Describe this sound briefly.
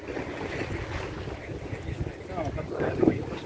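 Wind buffeting the microphone and water washing along the hull aboard a sailing ketch, with louder gusts now and then.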